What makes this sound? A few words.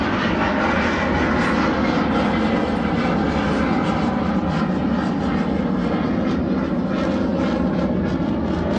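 jet engine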